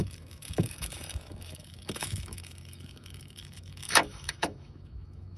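Scattered knocks and slaps on a boat deck from a just-landed channel catfish flopping about, the sharpest one about four seconds in, over a low steady hum.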